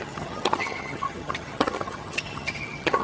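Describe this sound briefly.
Tennis ball struck back and forth by rackets in a baseline rally on a hard court.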